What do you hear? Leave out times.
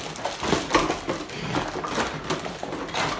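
Clear plastic bags of toy parts crinkling and rustling in irregular crackles as they are handled and rummaged through in a cardboard box.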